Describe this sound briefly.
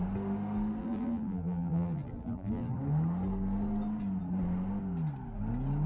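A car engine revving hard.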